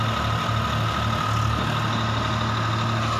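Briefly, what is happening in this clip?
Diesel tractor engines running steadily, with the Swaraj 744 FE nearest.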